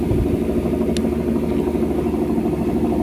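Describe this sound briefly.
A fishing boat's engine running steadily at an even speed.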